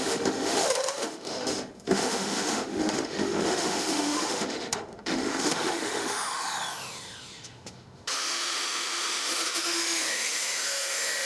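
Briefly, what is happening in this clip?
A few light clicks.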